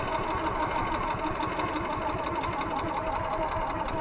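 Small inboard engine of an outrigger fishing boat running steadily with a fast, even beat, with water rushing and splashing along the hull.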